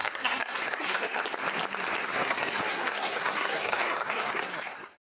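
Audience applauding, a dense patter of many hands clapping that cuts off abruptly about five seconds in.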